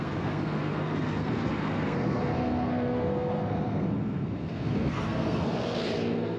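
Dodge Viper SRT-10's V10 engine driving at road speed, heard through heavy wind and road noise on an outside-mounted camera. Near the end the wind noise drops back and the engine settles into a steady low drone.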